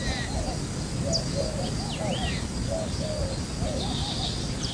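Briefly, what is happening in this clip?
Birds chirping repeatedly, with many short calls, over a steady low background noise.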